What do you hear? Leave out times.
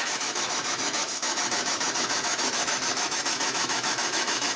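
A ghost-hunting noise device, 'the machine', playing loud, harsh, wavering static that hurts the ears.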